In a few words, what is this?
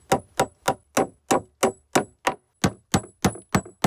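hammer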